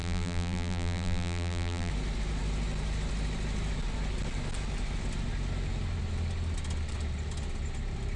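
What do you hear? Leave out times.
A motor vehicle's engine running steadily and loudly, heard from on board while travelling along a dirt road.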